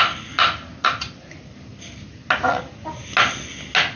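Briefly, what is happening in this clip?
Large kitchen knife chopping on a wooden cutting board, cutting through mushrooms: a run of sharp, irregular knocks, with short pauses between bursts of strokes.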